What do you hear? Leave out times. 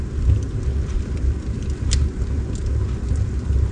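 Wood logs burning in a fireplace.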